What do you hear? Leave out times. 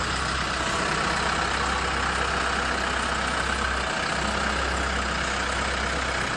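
Backhoe loader's diesel engine running steadily.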